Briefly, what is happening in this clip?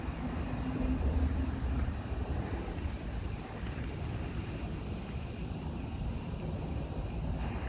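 Night chorus of crickets.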